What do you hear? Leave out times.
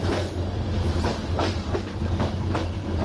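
Passenger train running along the track: the wheels clack over rail joints with irregular sharp clicks, over a steady low rumble.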